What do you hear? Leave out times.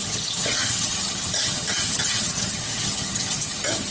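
Eggs sizzling in hot oil in a nonstick wok while a metal spoon stirs and breaks them up, clicking and scraping against the pan many times.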